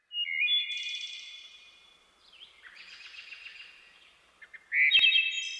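Songbird singing in three short warbling phrases, each starting strongly and trailing off. The last phrase, about four and a half seconds in, is the loudest.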